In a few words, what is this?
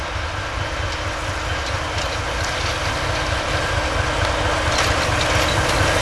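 freight train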